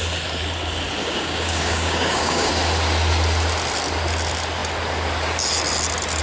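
Wind buffeting the microphone with a steady low rumble, stronger around the middle, over small waves washing up on a sandy beach.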